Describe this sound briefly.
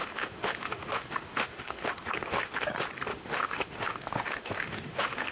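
Close-miked eating sounds: chewing and crunching of food, with many small sharp crunches and wet mouth clicks throughout. Now and then a metal spoon scrapes the plate or clinks against a small metal bowl.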